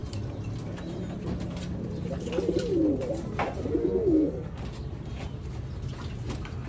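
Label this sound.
pigeon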